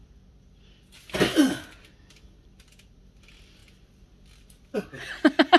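A person's wordless vocal sounds: one loud breathy cry falling in pitch about a second in, then a quick run of short voiced bursts near the end.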